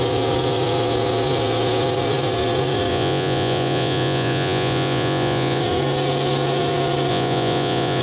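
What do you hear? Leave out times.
1987 Wood-Mizer LT40 portable bandsaw mill sawing a spalted maple log: the engine runs steadily under load with the hiss of the band blade cutting wood.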